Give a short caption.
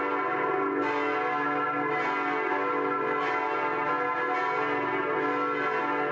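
Church bells of a Protestant church tower ringing together: several swinging bells striking over and over in an uneven, overlapping pattern, their tones ringing on into one another.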